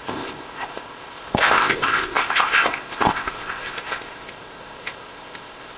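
A few short, sharp clicks and knocks: a cluster about one and a half to three and a half seconds in, and a fainter one near the end.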